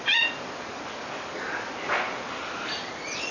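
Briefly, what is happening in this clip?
Songbirds calling in a garden.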